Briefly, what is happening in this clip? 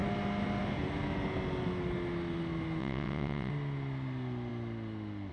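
BMW S1000RR's inline-four engine under way with wind rushing past.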